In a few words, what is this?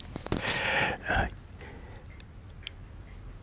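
whisper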